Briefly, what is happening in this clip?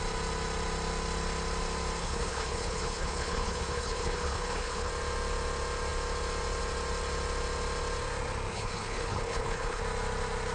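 Yamaha FZ-07's 689 cc parallel-twin engine running at a steady cruise, with a low wind rumble underneath.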